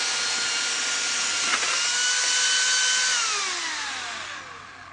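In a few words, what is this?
electric chainsaw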